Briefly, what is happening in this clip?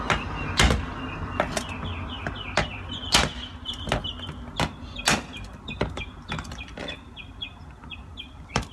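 Metal meat-tenderizer mallet knocking on a cooked lobster claw to crack the shell.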